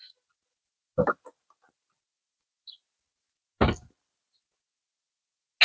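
Three short thumps, about a second and a half and then two and a half seconds apart, with near silence between them.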